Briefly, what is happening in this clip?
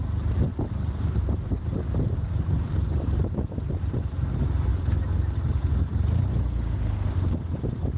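Engine of a WWII German military motorcycle with sidecar running steadily at road speed, with wind on the microphone.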